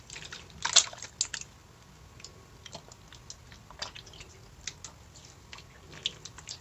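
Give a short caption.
Hands squeezing and crushing water-soaked soap, giving an irregular run of soft wet crackles and squelches.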